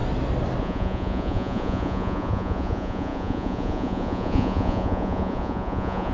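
Steady low rumble of vehicle road noise, with a faint tick about four and a half seconds in.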